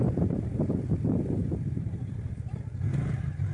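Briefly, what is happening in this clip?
Wind buffeting a phone microphone on a moving scooter, over the scooter's engine running.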